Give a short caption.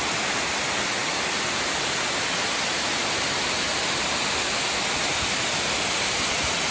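Steady, even rushing of flowing water, like a mountain torrent or waterfall, unchanging throughout.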